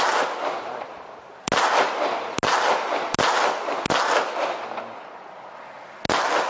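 Six gunshots at uneven spacing: one right at the start, four more about a second apart starting near 1.7 s, and a last one near the end. Each crack trails off in a short echo.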